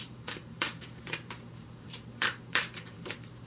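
A deck of tarot cards being shuffled by hand: a run of short, irregular card slaps, the two loudest a little past halfway through.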